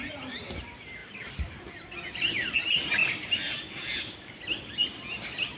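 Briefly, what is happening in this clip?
Small birds chirping and twittering in irregular bursts of quick, high calls, fairly faint, with a low background hum of outdoor noise.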